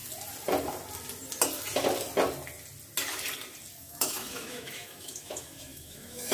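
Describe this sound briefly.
Metal spatula scraping and tapping against an aluminium kadai as fried vegetables and nuts are scooped out into a steel bowl, over the sizzle of hot oil and ghee.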